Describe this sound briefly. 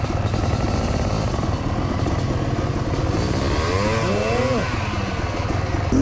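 Off-road dirt bike engine heard close up from on the bike, revving up and down over and over with the throttle as it is ridden along a rough trail.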